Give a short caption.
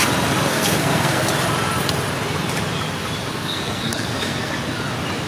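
Steady hum of distant road traffic.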